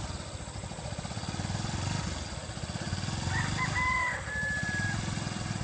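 A rooster crows once, about three and a half seconds in, over the steady low pulsing of a small motorcycle engine running.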